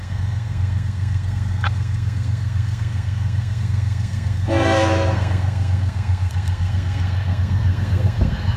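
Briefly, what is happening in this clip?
Florida East Coast GE ES44C4 diesel locomotive approaching, its engine rumble growing steadily louder, while its air horn sounds the grade-crossing signal: long, long, short, long.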